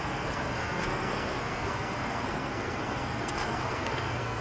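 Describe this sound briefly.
Road traffic.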